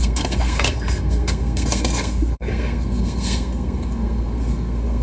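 Soft clicks and light scrapes of a knife cutting biscuit dough on a ceramic plate, over a low steady hum.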